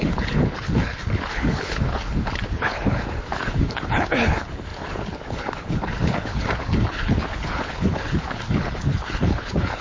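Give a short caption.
Running footfalls on a gravel-and-dirt path in a steady rhythm, heard from a camera carried by a runner, with a low rumble from the microphone being jostled.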